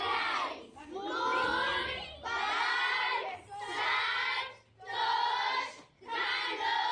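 A group of children singing together in unison, in short phrases of about a second each with brief breaks between them.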